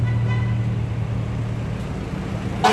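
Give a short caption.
Honda Civic engines idling and creeping past at low speed, a steady low exhaust drone.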